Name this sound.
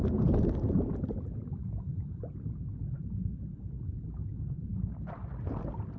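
water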